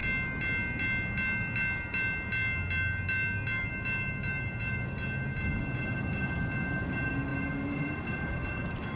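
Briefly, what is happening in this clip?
Railroad crossing warning bells ringing in a fast, steady pulse, with several bells overlapping as the crossing signals flash.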